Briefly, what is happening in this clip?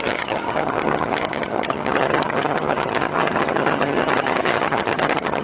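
Vehicle engine pulling away from a stop.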